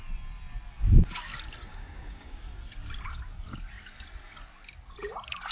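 A big wels catfish moving in shallow water, with splashing, trickling and dripping as it is released and swims off, and a low thump about half a second in. The splashing grows busier near the end.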